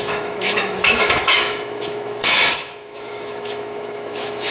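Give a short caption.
A red-hot 1-inch square steel bar clanking on the anvil a few times.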